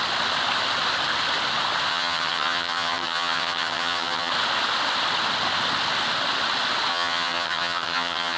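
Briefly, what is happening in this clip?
Small waterfall pouring over rocks: a steady rush of falling water.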